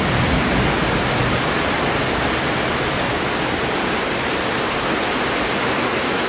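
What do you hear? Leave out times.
Heavy rain pouring steadily onto a paved driveway and lawn.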